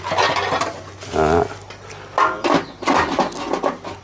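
Kitchenware clattering: sharp clinks and knocks of pots, pans and utensils, a couple at the start and a quicker run of four or five about two and a half seconds in.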